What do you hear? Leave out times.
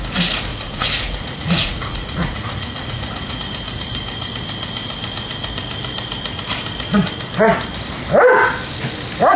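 Doberman barking at a spraying lawn sprinkler.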